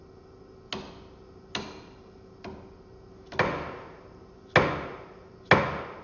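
Mallet striking the handle of a steel hook spanner six times to turn a bearing lock nut on its adapter sleeve, tightening it. The first three blows are light and the last three harder, each dying away over about half a second.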